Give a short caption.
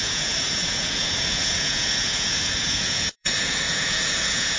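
Dassault Mirage F1's SNECMA Atar 9K-50 turbojet running on the ground.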